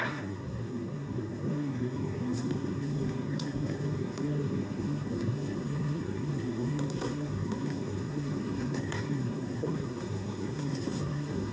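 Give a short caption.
A spatula knocking and scraping in a stainless steel frying pan as minced beef is stirred.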